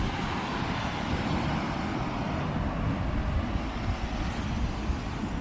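Steady rush of wind buffeting the microphone, over the wash of small waves breaking on a sandy beach.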